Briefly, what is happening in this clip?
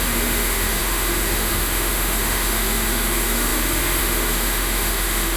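Bucket truck's engine running steadily at idle, a constant low hum with a slightly wavering drone over it.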